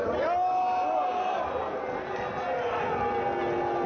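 A man's voice calling out in long, held, drawn-out tones over the steady noise of a stadium crowd as a goal is scored, in the manner of a football commentator's goal cry.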